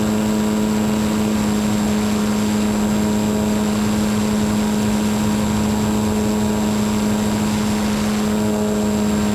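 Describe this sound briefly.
Electric motor and propeller of a HobbyZone Super Cub RC plane whining steadily, heard close from the onboard camera, over a constant hiss.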